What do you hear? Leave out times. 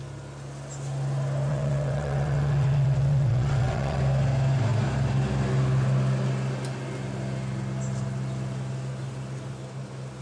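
Steady hum of a honeybee colony over an open hive.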